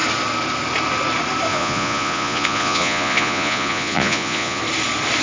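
Fire in burning garages: a steady rushing noise with a faint constant whine under it, and a few sharp cracks, the loudest about four seconds in.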